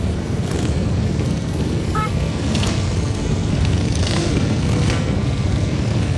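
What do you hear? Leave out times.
A steady stream of cruiser and touring motorcycles riding past, their engines running together in a continuous loud rumble. Single bikes' engine notes rise and fall as they go by.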